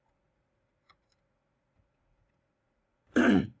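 A man clears his throat once, loudly and briefly, near the end, after two faint computer-mouse clicks about a second in.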